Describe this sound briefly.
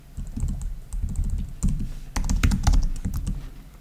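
Typing on a computer keyboard: irregular key clicks.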